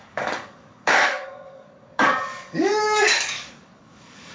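A tyre lever clacking against a carbon road-bike rim as the last stretch of a tubeless tyre's bead is levered over: three sharp clacks, the loudest about a second in with a short ring, followed by a grunt of effort.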